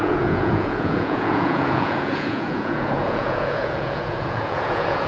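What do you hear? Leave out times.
Jet airliner engines.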